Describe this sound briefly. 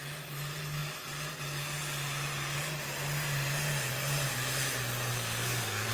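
Hot farm class pulling tractor's diesel engine running flat out under load as it drags a weight-transfer sled.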